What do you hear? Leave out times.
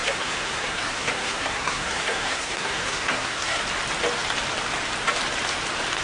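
Steady rain: an even hiss with many small drop ticks scattered through it, unchanging throughout.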